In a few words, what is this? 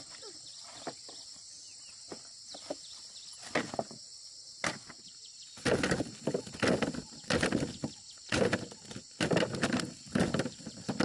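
corn cobs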